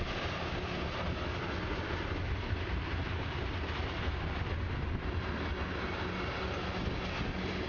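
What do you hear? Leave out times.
Loaded ethanol tank cars of a long freight train rolling past, their steel wheels running steadily over the rails with a clickety-clack and a faint steady hum underneath.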